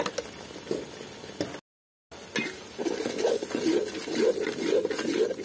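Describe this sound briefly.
Long steel ladle stirring and scraping in a large aluminium cooking pot of beef curry, in two spells of clattering strokes, with a quieter stretch and a few single clinks between.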